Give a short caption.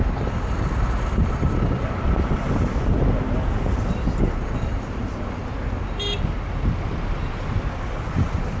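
Road and traffic noise from a moving car, with wind buffeting the microphone of a camera held at the open window.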